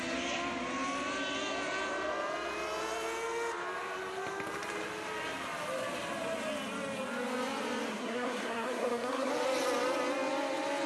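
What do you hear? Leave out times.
A pack of dirt-track race cars racing past at speed, several engines running hard together, their pitches rising and falling as the cars pass and go through the turn.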